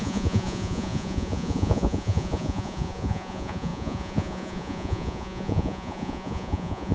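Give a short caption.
THN/NKF diesel railcar running along the track with a steady low rumble.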